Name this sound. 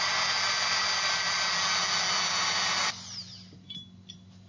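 sanding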